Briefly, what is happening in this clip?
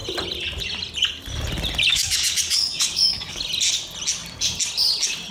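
A flock of budgerigars chirping and chattering, many short high calls overlapping.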